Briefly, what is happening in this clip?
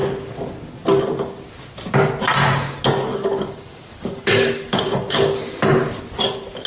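Hand wrench working a hydraulic fitting on a snow plow's lift cylinder: a run of sharp, ringing metal clinks and scrapes as the fitting is turned and tightened.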